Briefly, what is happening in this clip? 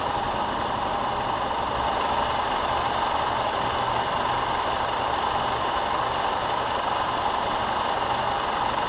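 DoAll vertical milling machine cutting a 1/2-inch keyway into a cold-rolled steel shaft with an end mill: a steady run of motor hum and cutting noise under the hiss of a Kool Mist air blast clearing the chips from the cut.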